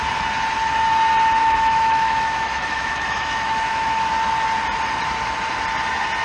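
HO-scale model freight train running along curved track: a steady high whine over the rolling rattle of small metal wheels on rail, a little louder about one and a half seconds in.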